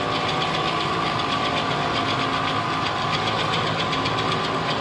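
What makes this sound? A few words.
engine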